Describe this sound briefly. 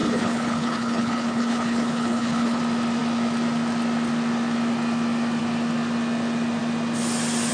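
Outdoor air-conditioning condenser running, its old reciprocating compressor humming steadily while pumping the refrigerant down.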